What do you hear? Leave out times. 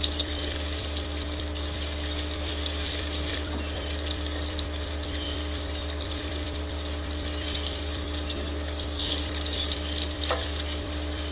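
Outdoor webcam ambience: a steady low electrical hum with faint, scattered ticks and patters over it.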